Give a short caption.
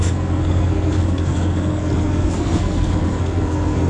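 Van engine and road noise heard from inside the cabin while driving, a steady low drone.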